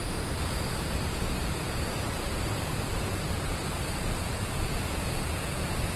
桃米巷, 埔里鎮桃米里, Nantou County - Walking in a small way
Walking in a small way, Frog chirping, Insect sounds, Stream